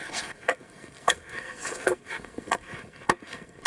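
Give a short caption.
Wood being chopped with an axe.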